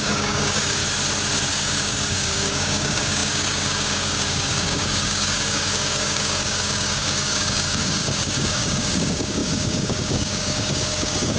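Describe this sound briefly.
Wheeled excavator's diesel engine running steadily under hydraulic load while an engcon SWD hydraulic rotating brush sweeps loose soil and gravel, a steady brushing hiss over the engine tones.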